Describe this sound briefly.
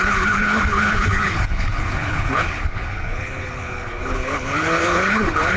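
Kawasaki KX125 two-stroke single-cylinder motocross engine at full race pace, heard from the rider's helmet camera.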